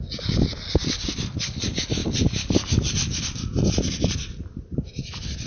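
Gritty scratching and rustling of Harrells granular fertilizer being scattered and rubbed by hand over the gravelly soil surface of a bonsai pot. The scratches come irregularly and ease off about four and a half seconds in.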